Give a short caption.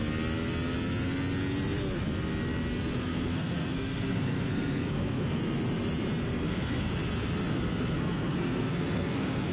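1987 Honda VFR motorcycle's V4 engine accelerating.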